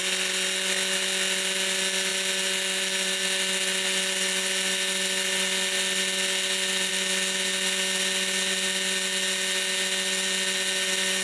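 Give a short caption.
O.S. .61 SX two-stroke glow engine of a Kalt Baron Alpha 60 model helicopter running at a steady speed and driving the spinning main rotor while the model sits on the ground. Its buzzing whine holds one pitch throughout.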